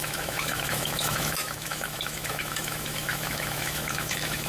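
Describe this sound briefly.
Stuffed red-chile masa enchiladas potosinas frying in hot vegetable oil.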